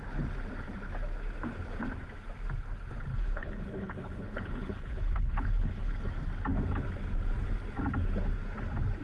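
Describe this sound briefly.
Wind buffeting the microphone and water rushing and slapping along the hull of a racing sailboat heeled under sail in choppy water. Short knocks and splashes are scattered throughout.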